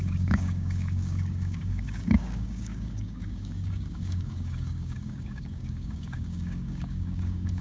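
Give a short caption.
Pigs eating chard, grunting and chewing, with a handful of short sharp sounds.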